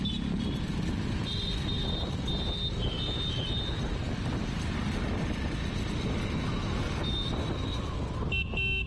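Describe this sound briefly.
Motorcycle riding at road speed, with steady engine, tyre and wind noise. Traffic horns sound over it.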